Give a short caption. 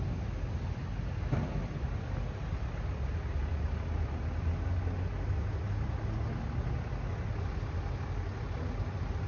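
Pickup truck engine running as the heavy-duty dually rolls slowly onto a truck scale, a steady low rumble.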